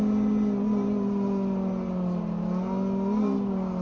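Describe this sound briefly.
Inside a BMC Procity city bus under way: the engine's cooling fans drone with a steady deep hum over the Cummins ISB6.7 diesel.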